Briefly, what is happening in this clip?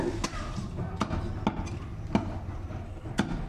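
Meat cleaver chopping mutton head meat and bone on a thick wooden chopping block.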